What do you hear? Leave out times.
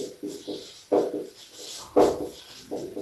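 Marker pen writing on a whiteboard.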